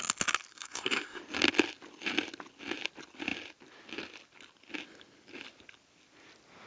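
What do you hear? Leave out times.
Close-miked crunching and chewing of hard pretzel twists, in spells of crisp irregular crackles broken by short pauses.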